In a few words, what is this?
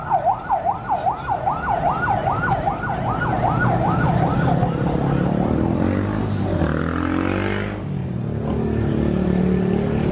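siren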